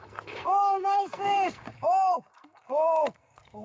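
A person calling out a drawn-out, excited "oh" about five times, rising and falling in pitch. Between the calls, water splashes and churns as a hooked fish thrashes at the surface.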